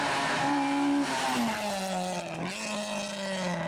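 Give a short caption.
Rally car engines driven hard, one car after another, each revving up and dropping back through gear changes.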